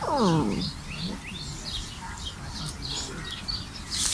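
Small birds chirping over and over in the background, with one short falling vocal sound in the first second.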